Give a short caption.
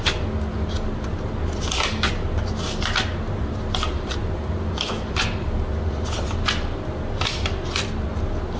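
Stacks of euro banknotes handled and flicked through by hand: irregular crisp paper rustles and snaps, sometimes in quick clusters, over a steady low hum.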